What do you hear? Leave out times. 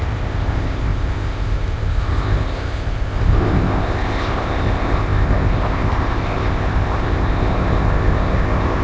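Truck engine and road noise heard from inside the cab while driving in city traffic.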